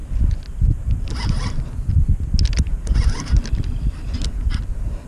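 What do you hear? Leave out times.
Baitcasting reel being cranked against a hooked fish in three short spells, each a raspy, zipper-like whir, with a few sharp clicks between them. A steady low rumble on the microphone runs underneath.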